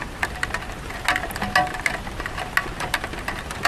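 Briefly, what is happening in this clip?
Light rain falling on a tile roof: a steady wash of rain dotted with many irregular, sharp drop taps, some louder than others.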